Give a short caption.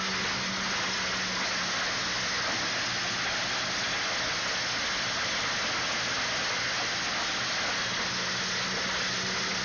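Case IH 685 XL tractor's diesel engine running steadily under load, driving a flail mulcher that is shredding branches, heard from inside the cab: a constant engine hum under the continuous rush of the mulcher's flails.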